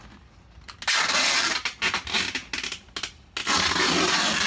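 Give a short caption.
Clear packing tape being pulled off its roll in several long, loud strips and pressed onto a cardboard box, with cardboard rustling and handling clicks between the strips.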